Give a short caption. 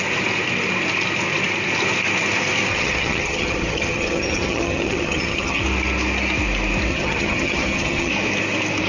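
SOLTEQ FM110 hydraulic bench's pump running steadily, with water rushing through the pipework and the jet spraying in the impact-of-jet apparatus.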